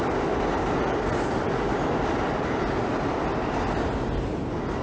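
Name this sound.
subway train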